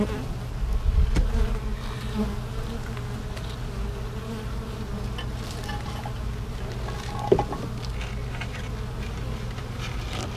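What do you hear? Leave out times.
Italian honey bees buzzing around an open-air hive in a steady hum.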